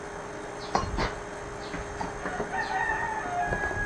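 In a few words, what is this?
rooster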